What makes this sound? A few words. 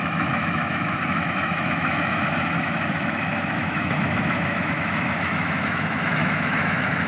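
combine harvester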